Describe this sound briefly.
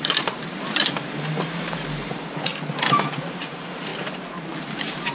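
Clothes hangers clicking against a metal clothes rail as garments are pushed along it, a few separate sharp clicks over a low steady hum.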